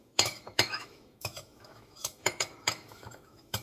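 A utensil clinking and scraping against a ceramic casserole dish as butter is worked into it, in a string of irregular sharp clicks.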